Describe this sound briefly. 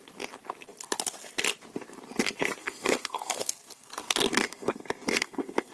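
Close-miked biting and chewing of ice cream: an ice cream sandwich with soft wafer biscuits, with irregular crunches.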